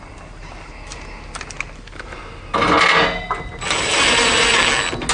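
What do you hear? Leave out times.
A sharp knock.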